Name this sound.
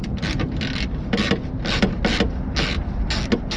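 ratchet wrench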